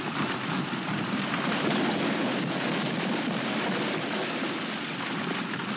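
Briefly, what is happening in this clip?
A herd of plains zebras stampeding through shallow water and dust, a dense rumble of galloping hooves and splashing that starts suddenly and keeps on loud.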